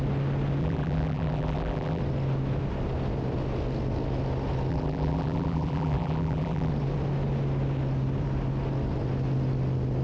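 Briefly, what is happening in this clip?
Honda CB1000R's inline-four engine running steadily under a constant rush of wind and road noise.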